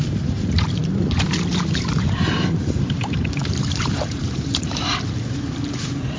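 Hands splashing and squelching in a shallow muddy puddle while feeling for fish, with several short wet splashes, the longest about two seconds in, over a steady low rumble.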